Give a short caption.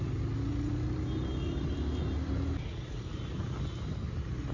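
Motorcycle riding through city traffic.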